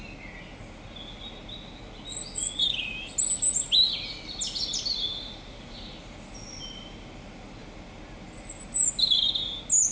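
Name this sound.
bird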